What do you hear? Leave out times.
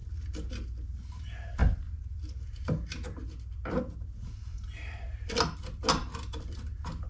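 Scattered metal clinks and knocks of a new wheel stud being worked into a rear wheel hub by hand and with tools.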